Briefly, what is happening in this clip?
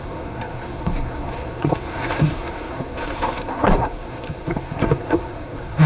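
Scattered sharp clicks and light knocks.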